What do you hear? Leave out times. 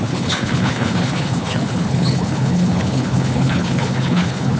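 Red coloured pencil scratching on paper in short, irregular colouring strokes, over a steady low hum.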